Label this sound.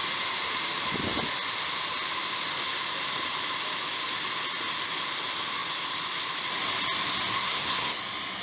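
steam locomotive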